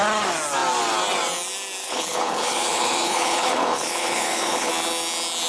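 Small petrol two-stroke engines of 1/5-scale off-road RC buggies racing, their buzzing pitch rising and falling as the cars accelerate and back off.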